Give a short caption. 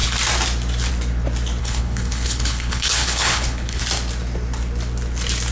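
Foil Topps Chrome trading-card pack wrappers crinkling and tearing open in irregular bursts as the packs are opened and the cards handled, over a steady low hum.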